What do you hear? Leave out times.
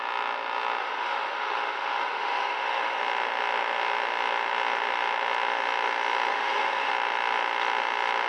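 Window air conditioner running with its compressor and fan on.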